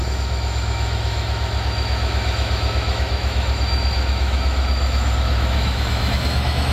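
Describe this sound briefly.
Diesel locomotive of an express train pulling out and passing: a deep engine drone with a steady high whine.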